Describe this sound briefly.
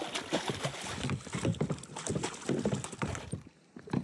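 A hooked kingfish thrashing at the water's surface beside a plastic kayak, with water splashing and sloshing against the hull and irregular knocks and thuds as it is brought aboard.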